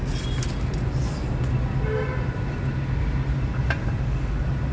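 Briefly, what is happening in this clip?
A steady low mechanical hum.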